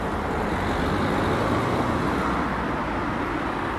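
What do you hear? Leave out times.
Road traffic on a multi-lane city street.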